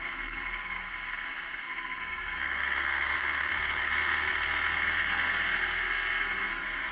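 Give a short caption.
Massey Ferguson 6290 tractor's six-cylinder diesel engine running steadily while the tractor drives along a farm track. The sound eases and swells again a few times.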